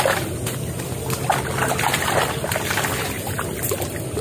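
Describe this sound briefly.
Water near the bank.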